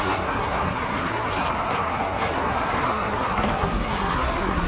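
Airbus A350's Rolls-Royce Trent XWB jet engines running as the airliner taxis: a steady jet whoosh. A deeper rumble comes in about three and a half seconds in.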